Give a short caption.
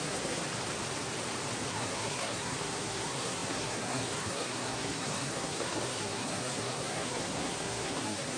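Rocky mountain stream rushing and splashing over boulders in small cascades, a steady, unbroken rush of water.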